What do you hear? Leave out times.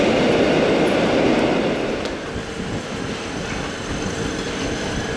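Rhaetian Railway metre-gauge train moving through the station: a steady, loud rumble of wheels on rails with a faint high squeal.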